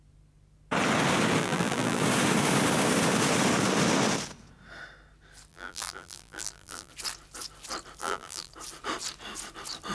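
Hot-air balloon's propane burner firing: a loud, steady hiss that starts suddenly about a second in and cuts off about three and a half seconds later. After it comes a regular run of footsteps through a field, roughly two to three a second.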